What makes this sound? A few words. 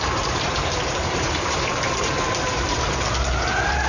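siren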